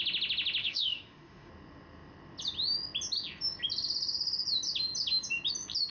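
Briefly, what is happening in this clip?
Green canary singing in long phrases of rapid rolling trills and long, buzzy, high held notes.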